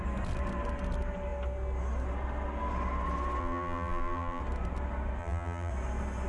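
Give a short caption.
Compact loader's engine running steadily under working load, heard from inside the cab, with tones that shift in pitch as the hydraulics work the bucket.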